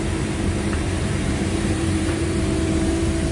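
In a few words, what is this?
machinery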